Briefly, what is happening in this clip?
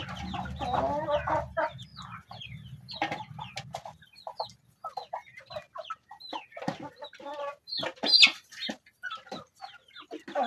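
A flock of chickens clucking and calling as they feed, in many short pitched calls with sharp clicks between them.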